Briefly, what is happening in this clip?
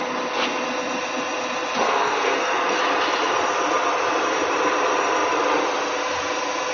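Electric motors of a mobile concrete block-making machine running with a steady hum.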